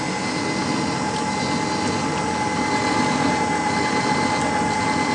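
Electric stand mixer's motor running steadily with a constant whine, its beater whipping date-and-egg cake batter in a stainless steel bowl.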